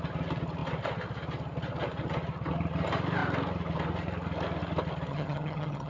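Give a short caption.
Small motorbike engine running at low speed on a rough dirt track.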